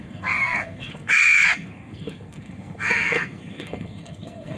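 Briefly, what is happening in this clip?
Several house crows cawing over and over, short harsh caws coming in quick runs and overlapping from different birds, as they compete for food.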